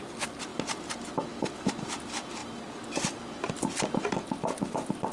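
Adobo seasoning shaken from its container over a stainless-steel bowl of conch meat: a run of light, irregular clicks and taps, coming faster in the last two seconds.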